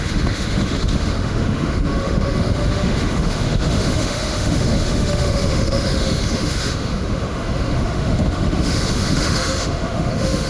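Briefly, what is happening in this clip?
Wind buffeting the microphone while cycling, with the drone of vehicle engines on the highway slowly rising and falling in pitch.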